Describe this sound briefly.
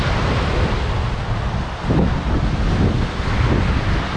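Wind buffeting the microphone in gusts over a steady wash of small waves on a sandy shore.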